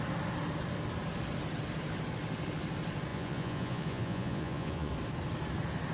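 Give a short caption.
Hurricane wind and driving rain as an even rushing noise.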